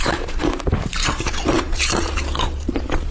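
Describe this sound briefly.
Hard ice chunks crunched and chewed in the mouth, close to a clip-on microphone: a rapid, unbroken stream of sharp cracking crunches.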